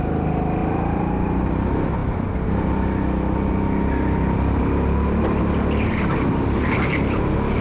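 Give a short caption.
Onboard sound of a Rimo Evo 5 kart's 200cc Honda four-stroke engine running hard, its pitch rising and falling as it accelerates and lifts through the corners.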